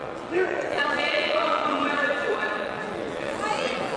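Voices of several people talking and calling out at once in a hall, overlapping one another.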